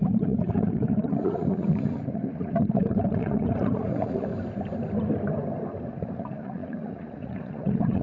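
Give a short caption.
Scuba regulator exhaust underwater.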